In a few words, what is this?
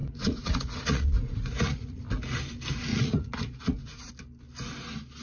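tap water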